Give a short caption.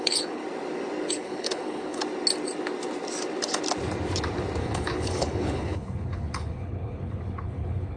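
A metal spoon clinking and tapping against glass jars and a steel bowl, with many quick irregular clinks, as jelly is spooned into the jars.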